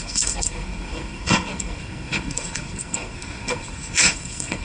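Light ticks and taps of hands handling a roll of clear adhesive tape and a white wire frame, with two sharper clicks, one about one and a half seconds in and one about four seconds in.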